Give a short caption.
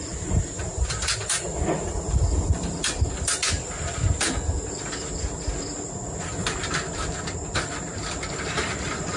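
Steady high-pitched drone of crickets.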